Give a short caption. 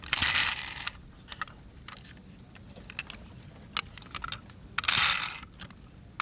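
Plastic toy fire trucks being handled: short ratcheting scrapes and clicks as the toy ladder is turned and raised.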